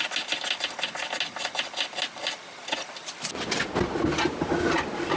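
Kitchen knife chopping carrots on a wooden cutting board: quick, even knife taps, about five a second. Past the halfway point the sliced carrots are scraped off the board into the Instant Pot, a sliding scrape with one sharp knock.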